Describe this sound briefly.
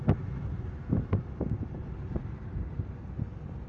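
Inside a car travelling at speed: a steady low road-and-engine rumble.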